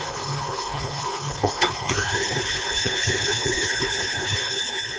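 KitchenAid stand mixer running with its dough hook, kneading a stiff pasta dough: a steady electric motor whine. About two seconds in there is a click, after which a higher whine joins in.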